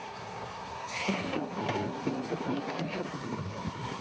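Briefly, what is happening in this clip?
Wheel loader's engine running with a steady high tone.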